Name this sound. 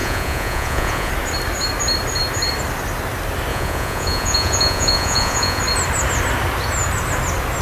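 bird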